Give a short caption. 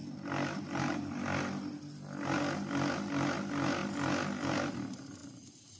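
Concrete block-making machine running a moulding cycle.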